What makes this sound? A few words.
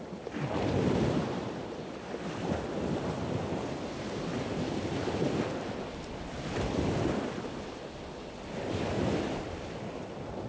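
rushing noise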